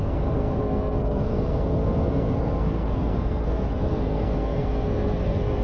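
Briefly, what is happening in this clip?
Yamaha R1's inline-four engine through a Graves aftermarket exhaust, heard from the rider's seat under way.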